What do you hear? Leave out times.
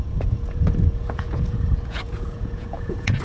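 Irregular knocks, scuffs and footsteps of a person climbing out of a sailboat's cabin and walking forward along the deck.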